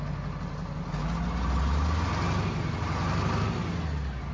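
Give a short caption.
A 1989 GM truck's Detroit diesel engine idling.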